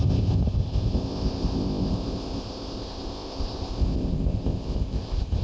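Fast mountain stream rushing over rocks below, a steady wash of white water, with wind buffeting the microphone in gusts.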